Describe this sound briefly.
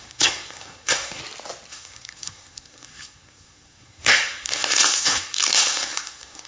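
Glossy slime being squeezed, stretched and poked by hand, giving clusters of sharp sticky pops and crackles with short quiet pauses between handfuls.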